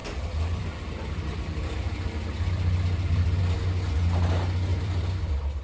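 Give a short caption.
A car door slams.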